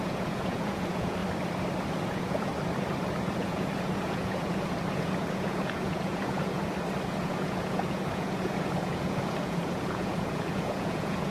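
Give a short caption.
Steady rushing noise like a flowing stream, even and unchanging, with a low steady hum underneath.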